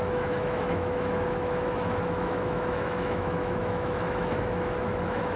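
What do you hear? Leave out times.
Lead-edge-feeder two-colour flexo printer-slotter machine for corrugated board running steadily: a continuous mechanical clatter and drone with a steady whine over it.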